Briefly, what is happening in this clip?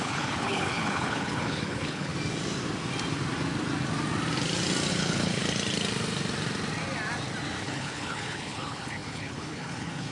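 Steady street traffic noise from passing vehicles, with indistinct voices talking nearby.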